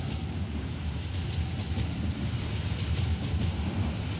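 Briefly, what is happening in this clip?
Long freight train of open-top wagons rolling past close by: a steady, loud rumble of steel wheels on the rails, with wheels clacking over the rail joints again and again.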